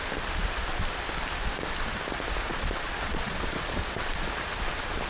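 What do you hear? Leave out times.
Rain falling on dense tropical rainforest foliage and a wet trail: a steady hiss with many separate drops striking close by at irregular intervals.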